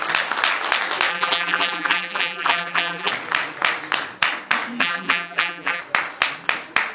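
Audience applauding, the clapping falling into a steady beat of about four claps half a second in unison over a thinning wash of scattered clapping.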